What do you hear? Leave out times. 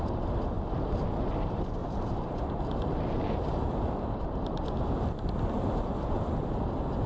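Steady rush of airflow over the microphone of a camera mounted on an RC glider in flight.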